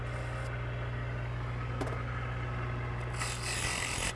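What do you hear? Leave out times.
Lathe turning a duck call while a hand-held wood chisel cuts it: a steady cutting noise with a high whine.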